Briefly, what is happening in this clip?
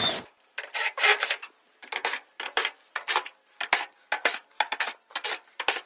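Cordless impact driver with a hex bit undoing sheet-metal screws from a dryer's back panel, run in several short bursts.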